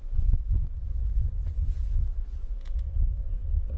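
Wind buffeting a handheld camera's microphone: a loud, uneven low rumble.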